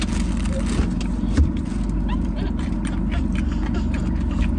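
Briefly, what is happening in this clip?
Steady low hum inside a car's cabin.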